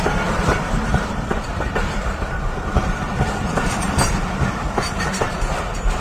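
Pakistan Railways diesel locomotives running close by, a steady low engine rumble with irregular clicks and clacks from the train.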